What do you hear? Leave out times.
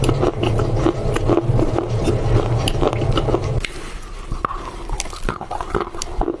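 Close-up crunching of a dry chunk of Chinese loess (compacted clay soil) being bitten and chewed: rapid, dense crackles and grinding crunches.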